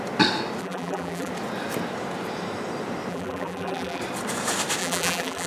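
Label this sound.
perlite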